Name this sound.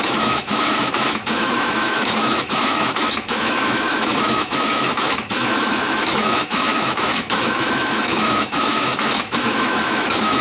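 printer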